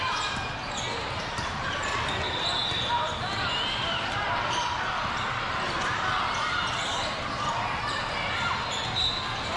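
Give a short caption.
Basketball game sound: a ball being dribbled on a wooden court, sneakers squeaking in short high bursts, and players and spectators talking and calling out throughout.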